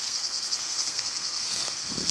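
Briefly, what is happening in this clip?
Steady high-pitched chorus of summer insects chirring in dry scrub.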